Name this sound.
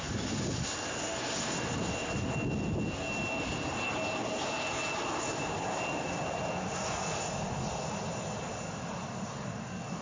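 jet airliner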